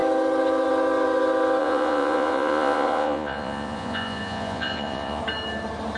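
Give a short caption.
Freight locomotive's multi-chime air horn sounding for a grade crossing.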